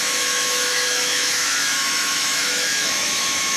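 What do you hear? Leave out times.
StrojCAD D9 double-bladed circular sawmill cutting spruce: its two saw blades run through the log as the carriage carries it past, giving a loud, steady hiss of sawing with faint steady tones.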